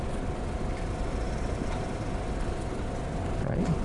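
Steady low rumble and hum of room noise, with one short low sound a little before the end.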